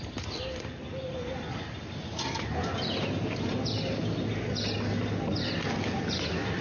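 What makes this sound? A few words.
bird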